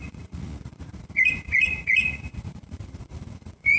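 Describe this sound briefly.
A songbird singing before dawn.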